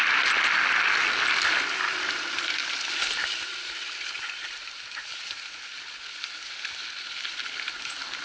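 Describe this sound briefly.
Electric bike rolling along a forest dirt trail: a steady hiss of the tyres on dirt and gravel.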